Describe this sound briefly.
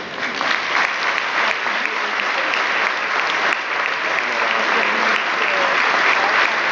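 Applause from a large audience, dense clapping that breaks out at once and keeps up steadily.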